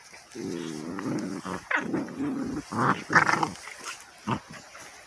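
Labrador and Borador puppies growling in play-fighting: a low, wavering growl lasting about three seconds, broken by louder, sharper bursts about one and a half and three seconds in.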